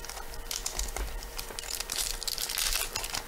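Foil wrapper of a 2017 Donruss Racing trading-card pack crinkling and tearing open in gloved hands: a run of crackles, with louder rips about half a second in and near the end.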